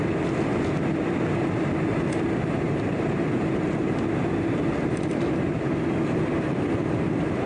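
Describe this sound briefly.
Steady cabin noise of a Boeing 747-400 on final approach with flaps extended: engines and rushing air heard from inside the passenger cabin, a constant low rumble.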